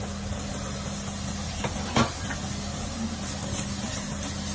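Sliced bell peppers, mushrooms and onion sizzling in a nonstick frying pan, a steady hiss over a low hum, with one sharp knock about two seconds in.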